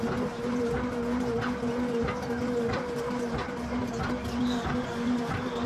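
Steady electric machine hum with irregular metallic knocks and clanks as a cast iron truck brake drum is handled and fitted onto a lathe chuck.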